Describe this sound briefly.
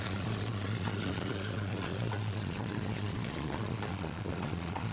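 Pakistan Railways passenger coaches running past close at speed: a steady loud rumble of wheels on rails, with a scatter of short clicks from the wheels over the track.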